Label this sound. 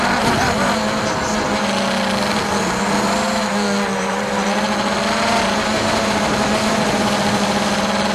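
racing drone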